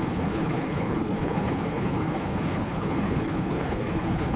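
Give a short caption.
Airliner's jet engines and runway rumble heard from inside the cabin during the landing rollout.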